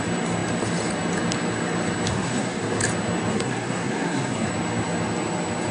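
Small clicks and rustles of an alligator clip and test lead being handled and clipped onto the coil's thin wire end, half a dozen faint clicks with the sharpest about two and a half seconds in, over a steady background hiss.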